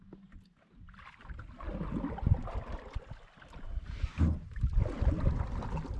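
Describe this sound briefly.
Canoe paddling: a wooden paddle stroking through lake water with the splash and wash of the strokes.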